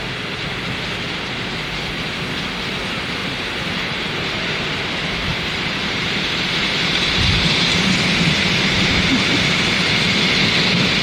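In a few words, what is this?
steam locomotive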